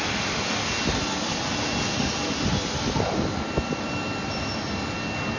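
Steady machine-shop running noise: an even rushing hiss with a faint thin high whine. The highest part of the hiss drops away about three and a half seconds in.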